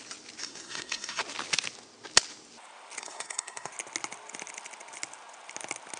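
A stirring stick scraping and ticking irregularly against the inside of a plastic mixing cup as epoxy resin is mixed, with one sharp click about two seconds in.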